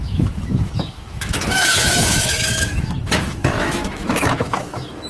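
A house door being opened: a loud scraping stretch of about a second and a half, then several sharp clicks and knocks from the doorknob and latch.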